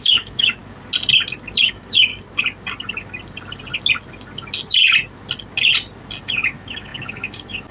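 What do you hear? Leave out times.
Several budgerigars chirping and chattering.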